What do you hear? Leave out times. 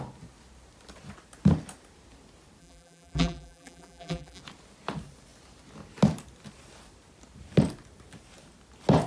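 Black platform ankle boots with thick block heels stomping on a hard floor: a series of about nine heavy thuds at uneven intervals.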